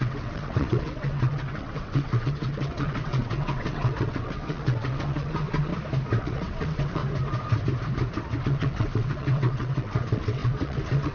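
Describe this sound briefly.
Pedal boat under way: its pedal-driven paddle wheel churns the water with a steady low hum and a dense, rapid clatter that runs on unbroken.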